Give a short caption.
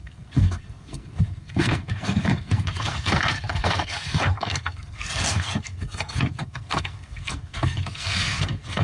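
Irregular knocks, clicks and rustling of a person moving about in a small bamboo-walled room, with a few sharper knocks standing out.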